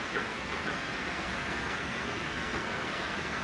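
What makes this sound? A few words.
rain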